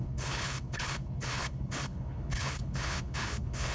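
Airbrush spraying paint in short bursts, about two or three a second, each a brief hiss that cuts off cleanly, as a light coat is layered onto a small plastic model part. A low steady hum runs underneath.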